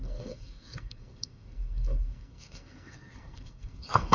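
Paper pages of a large hardcover book being handled: faint rustling, then a quick cluster of louder paper rustles and flaps about four seconds in as a page is turned over.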